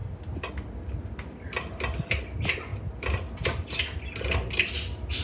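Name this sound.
ceiling fan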